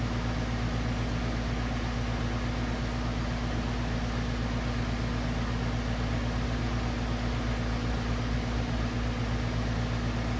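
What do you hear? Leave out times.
A steady low hum over an even hiss, unchanging in pitch and level throughout.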